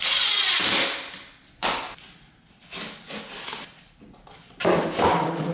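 Cordless drill/driver runs for about a second, fastening the particleboard sofa frame. A few shorter knocks and scrapes of the frame pieces being handled and fitted follow.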